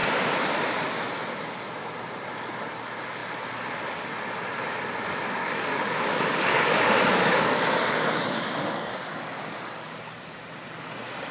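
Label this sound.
ocean waves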